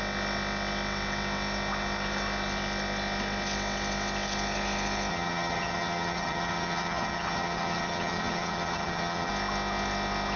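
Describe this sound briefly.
Aquarium pump humming steadily, with a constant tone and water bubbling from the aeration.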